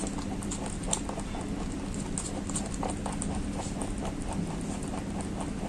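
Holland lop rabbit chewing apple: a faint, quick run of small crunching clicks, several a second.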